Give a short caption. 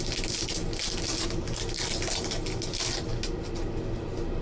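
A trading-card pack being opened and its cards handled.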